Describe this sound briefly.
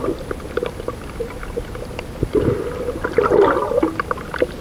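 Muffled underwater sound with many irregular sharp clicks and crackles throughout, over a low watery rumble that swells now and then.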